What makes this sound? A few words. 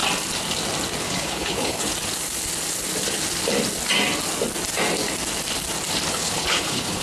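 frying oil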